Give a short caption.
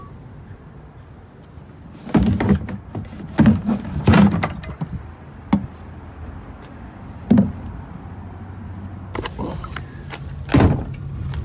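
Sharp clunks and thuds, about seven of them, from gear such as a plastic fuel can being handled and moved about at a vehicle's open doorway, over a faint steady low hum.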